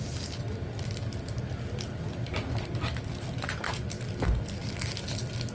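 Crinkling of plastic packaging and holographic nail foil being handled, with a few sharp clicks and one dull thump about four seconds in.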